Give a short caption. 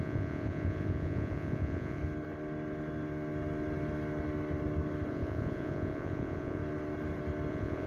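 Towing speedboat's engine running steadily at cruising speed, with wash and wind.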